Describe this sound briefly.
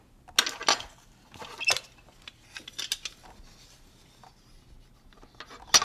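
Handling noise from a baby top on a clear plastic hanger being moved about on a desk: several sharp clicks and knocks with fabric rustling between them.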